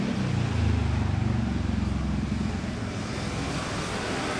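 Low engine rumble that swells at the start and fades after about three seconds, over steady outdoor background noise.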